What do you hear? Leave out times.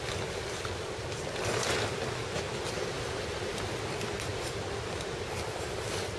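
Butchering a deer carcass by hand with a folding knife: soft rustling and wet handling sounds of meat being cut and pulled, over a steady background hiss.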